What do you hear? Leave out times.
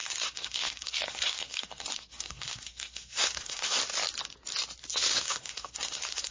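Trading cards handled with faint, separate clicks.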